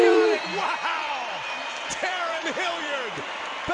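Men's voices: a drawn-out, falling 'ooh' in the first half second, then shorter exclamations and talk.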